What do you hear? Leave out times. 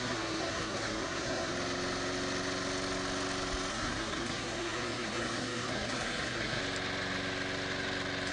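Briggs & Stratton Intech 6.75 OHV single-cylinder engine of a Snapper walk-behind mower running steadily at throttle while the mower cuts grass.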